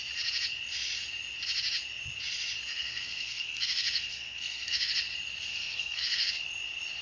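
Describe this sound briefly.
Night chorus of calling insects: a steady, high-pitched trill throughout.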